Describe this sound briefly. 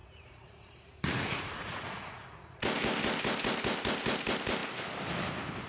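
AK-pattern rifle firing.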